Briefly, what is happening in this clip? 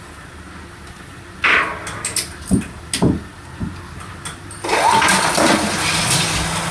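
A marble run and toy-car track in action: scattered sharp clicks and clacks of pieces striking the track.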